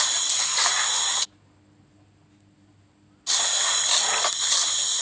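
A steady, high-pitched chorus of night insects. Twice, about one and a half seconds in and again about two seconds later, it cuts out completely and then comes back at once, the way an audio stream drops out.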